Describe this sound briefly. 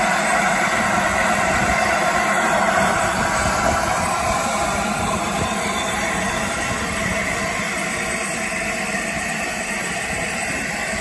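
LNER A4 Pacific steam locomotive 60007 standing at rest with steam hissing steadily.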